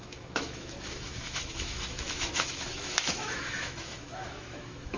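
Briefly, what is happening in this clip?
Bubble wrap being cut with a utility knife and pulled off aerosol spray cans: crinkling plastic with scattered sharp crackles and pops.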